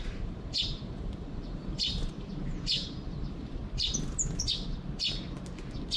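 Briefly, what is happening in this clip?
Small birds chirping.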